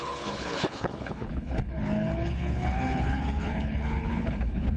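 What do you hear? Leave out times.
Toyota Supra MK4's straight-six engine under full acceleration.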